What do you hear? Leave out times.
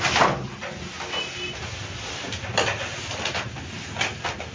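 Gloved hands pulling, folding and rubbing strands of patisa (soan papdi) sugar dough against a floured work sheet: a continuous rubbing and scraping that comes in irregular strokes, some sharper than others, as the dough is stretched into fine threads.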